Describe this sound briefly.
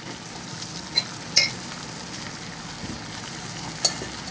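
Water bubbling at a rolling boil in a stainless steel saucepan on the hob, a steady hiss of bubbles.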